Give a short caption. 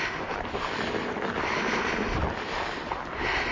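Fat tyre of a Kickbike Fat Max kick scooter rolling over packed snow.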